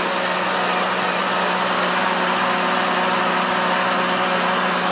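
Car audio system playing a loud, steady bass tone in a 'ground pounding' bass test, overloading the recording into an even, distorted roar with a steady hum through it.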